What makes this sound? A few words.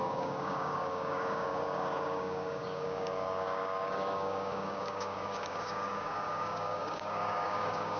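motorboat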